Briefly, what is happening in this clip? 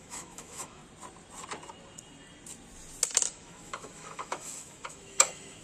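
Screwdriver working at the plastic rear housing of an LG CRT monitor: scattered small clicks, taps and scrapes of metal on plastic.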